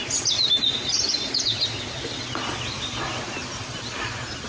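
Small birds chirping and twittering, with a burst of short, high calls in the first couple of seconds and a few fainter ones later. Under them runs the faint, steady rush of flowing water.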